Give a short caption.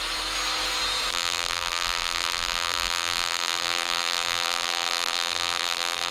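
Power grinder running steadily under load, grinding the rivet heads off a steel motorcycle drive chain link so the pins can be punched out to shorten the chain. A harsh, steady hiss with a high whine over it.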